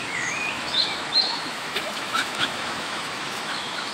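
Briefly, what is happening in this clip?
Mini English bull terrier whining in short high-pitched whines that come in bursts, a dog eager for his bottle in the water but unwilling to go in after it. A faint steady rush of the stream lies behind.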